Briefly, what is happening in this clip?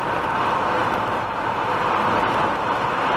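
Steady road and tyre noise inside a car cruising on a highway at about 100 km/h.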